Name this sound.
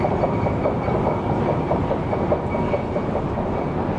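metro machinery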